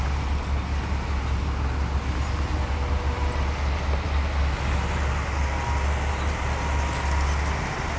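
Heavy diesel earthmoving machinery running steadily, a continuous low engine rumble.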